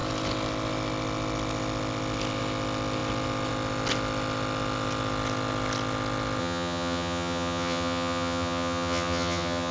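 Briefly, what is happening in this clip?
FoodSaver vacuum sealer's pump running steadily, drawing the air out of a plastic UMAi dry-aging bag around a ribeye loin. A few light clicks sound over the hum.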